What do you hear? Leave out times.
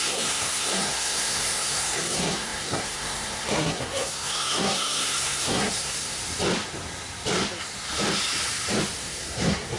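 LMS Black Five No. 45379, a two-cylinder steam locomotive, getting a train under way.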